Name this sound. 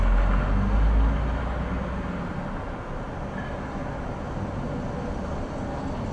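background noise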